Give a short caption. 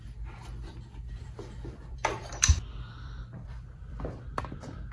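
Mopar flathead six's crankshaft being turned over by hand with a breaker bar and socket on the crank pulley bolt: scattered metallic clicks and clinks, with a few sharper knocks.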